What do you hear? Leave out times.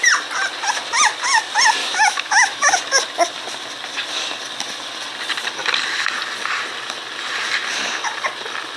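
Young Boerboel puppy whining.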